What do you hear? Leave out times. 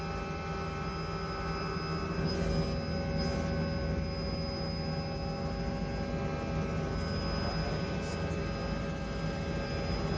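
Helicopter turbine and rotor running steadily in flight, heard from inside the cabin, with a constant high whine over a deep drone.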